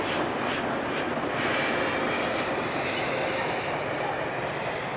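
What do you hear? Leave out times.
A British Rail diesel locomotive hauling a train of hopper wagons runs past, with the rumble of the train and a high whine that climbs slowly in pitch. In the later part there is a run of quick regular clicks from the wheels over the rail joints.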